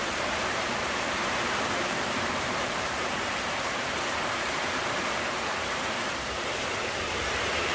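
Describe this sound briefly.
Heavy tropical downpour: a dense, steady hiss of rain falling on a garden and swimming pool.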